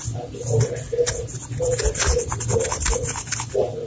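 Quick, irregular rubbing and scratching strokes of a surface being scrubbed to clean off marker.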